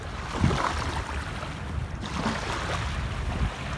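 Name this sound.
waves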